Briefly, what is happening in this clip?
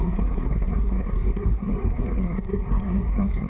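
Wind rushing over a handlebar-mounted camera's microphone on a road bike at race speed, a loud steady low rumble with a few brief dips.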